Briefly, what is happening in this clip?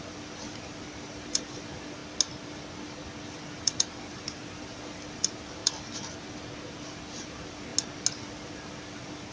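Computer mouse button clicking, about eighteen sharp single clicks at irregular intervals, some in quick pairs. A faint steady hum sits underneath.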